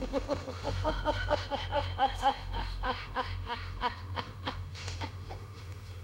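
A man laughing hard, a rapid run of ha-ha-ha that tails off after about five seconds, over a low steady hum.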